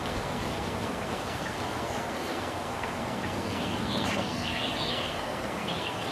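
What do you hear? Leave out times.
Outdoor ambience.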